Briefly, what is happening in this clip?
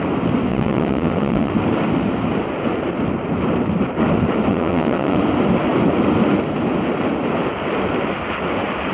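Heavy wind buffeting on a helmet-mounted camera microphone from riding a mountain bike fast down a dirt trail: a loud, steady rush that dips briefly a few times.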